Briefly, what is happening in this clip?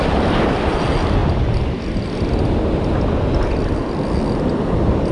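Ocean surf washing over shallow reef, with wind buffeting the microphone: a steady wash of noise.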